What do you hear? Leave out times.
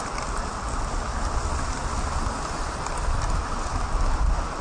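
Steady rain falling on a wet street, with scattered small ticks of drops.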